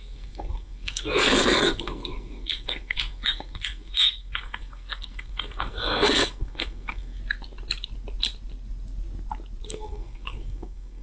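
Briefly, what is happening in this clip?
Close-miked eating of marrow bones: a person chewing, with a constant run of small wet mouth clicks and several louder sudden bites spread through.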